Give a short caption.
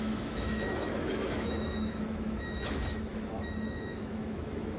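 Inside a Siemens Inspiro metro train: the steady low hum and rumble of the running car.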